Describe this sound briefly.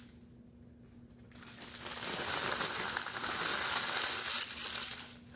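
Paper burger wrapper rustling and crinkling as it is handled, with small clicks and taps.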